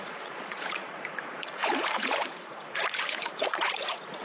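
A hooked brook trout thrashing at the lake surface, splashing in irregular bursts, with the heaviest splashing about two seconds in and again around three to four seconds in.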